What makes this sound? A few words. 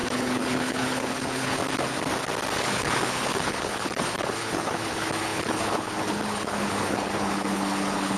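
race car engine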